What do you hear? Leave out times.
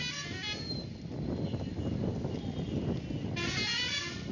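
Moving bus, its engine humming steadily under road and traffic noise.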